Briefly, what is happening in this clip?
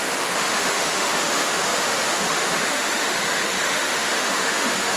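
Creek water running steadily.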